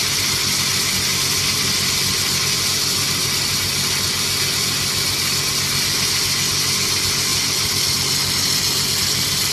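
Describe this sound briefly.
Boshijie mini ceiling fan motor running, turning a Lego gearbox and model fan.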